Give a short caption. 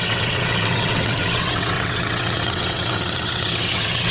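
Straight-piped Farmall H tractor's four-cylinder engine running loud through its open exhaust stack.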